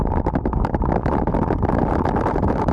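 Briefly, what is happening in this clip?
Steady rushing of wind over an action camera's microphone on a mountain bike ridden fast, mixed with the rumble of knobby tyres rolling over a gravel dirt road.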